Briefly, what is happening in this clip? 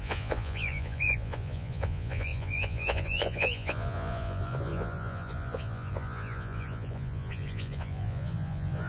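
Chickens clucking.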